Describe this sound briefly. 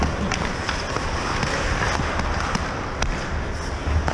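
Ice hockey play on the ice: skate blades scraping and a number of sharp clacks of sticks and puck over a steady low rumble.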